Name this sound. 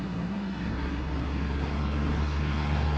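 light aircraft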